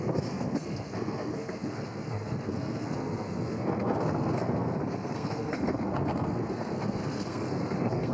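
Moving passenger train heard from an open window: a loud, steady rush of wheel and track noise with wind on the microphone.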